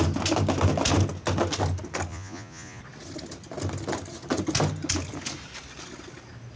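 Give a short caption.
Hands rubbing and squeezing an inflated clear latex balloon with smaller balloons inside it, giving a run of rubbery squeaks and crackles over a low drone.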